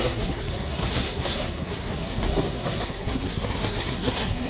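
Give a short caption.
Long container freight train rolling past, its wagon wheels clicking over the rail joints in a steady run.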